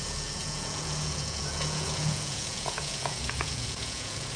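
A frozen lump of Balinese base genep spice paste sizzling steadily in a little hot oil in a pan, with a few small crackles about two and a half seconds in.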